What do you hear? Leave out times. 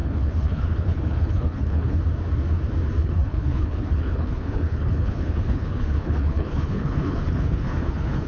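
Shanghai Metro Line 14 train running between stations, heard inside the passenger car.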